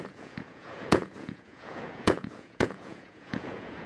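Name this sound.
fireworks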